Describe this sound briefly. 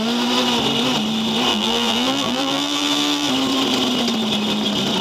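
Drift car engine heard from inside the cockpit: blipped.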